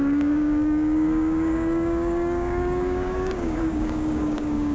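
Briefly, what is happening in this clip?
Benelli 600i inline-four motorcycle engine accelerating on the open road, its note climbing steadily.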